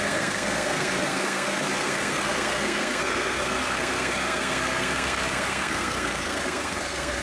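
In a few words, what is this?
golf cart engine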